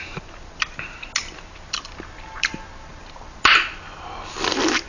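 Ice clicking now and then in a glass of iced drink, with one sharp clink about two thirds of the way through, then a short sip from the glass near the end.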